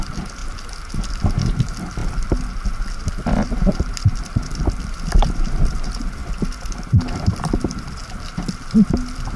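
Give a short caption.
Underwater ambience heard through a diving camera.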